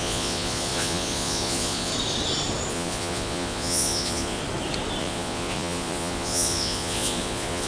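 Rainforest ambience: a steady background hiss with birds calling in short, high chirps several times. Near the end a few sharp rustling clicks come in and grow louder.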